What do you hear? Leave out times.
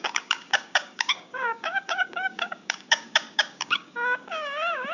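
Indian ringneck parakeet calling.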